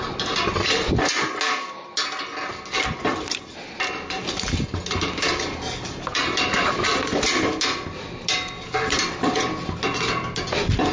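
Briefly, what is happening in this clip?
Steel tie wire being wrapped and twisted around rebar intersections with ironworker's pliers to make single-wire figure-eight ties: irregular, rapid metallic clinks, clicks and scrapes of pliers and wire against the rebar.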